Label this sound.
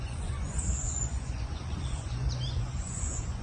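bird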